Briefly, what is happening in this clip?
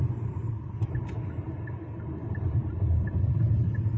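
Steady low rumble of road and engine noise inside a car's cabin while driving at freeway speed, with a few faint clicks.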